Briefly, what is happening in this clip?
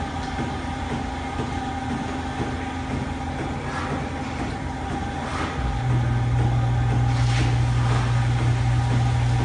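Milking-parlour machinery running steadily: the vacuum and milk lines of milking units on the cows, with a constant whine.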